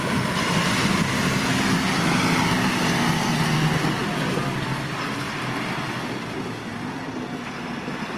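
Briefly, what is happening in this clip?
Deutz-Fahr 6C RV Shift tractor's diesel engine running as the tractor drives.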